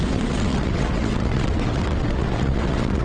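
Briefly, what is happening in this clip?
Loud, steady wind rushing over the microphone of a camera held at the side of a moving car, with the car's road noise beneath.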